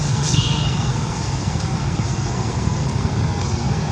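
Steady low rumble of outdoor background noise, like distant traffic or wind. A brief high chirp comes about half a second in.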